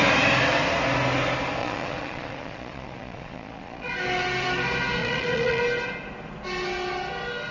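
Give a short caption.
Fire engine driving past.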